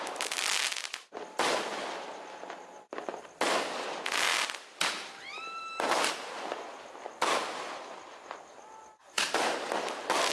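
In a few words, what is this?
fireworks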